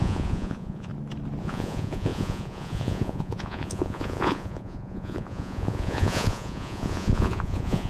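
Wind on the microphone on open ice, with scattered clicks and knocks of fishing gear being handled, the loudest a knock near the end. A faint steady low hum runs under the first half.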